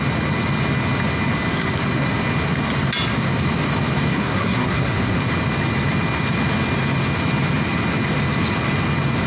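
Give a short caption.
Steady drone of an engine running at idle, with a faint constant high whine over it.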